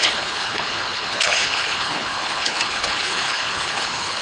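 Pliers clicking and tapping against the handbrake lever and return spring on a car brake caliper: about six short, sharp metallic clicks, the loudest about one and a half seconds in, over a steady hiss.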